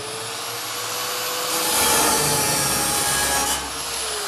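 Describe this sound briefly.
Electric angle grinder with a thin cutoff wheel slicing through sheet-metal floorboard, cutting in several long passes with the motor's whine rising and dipping between them.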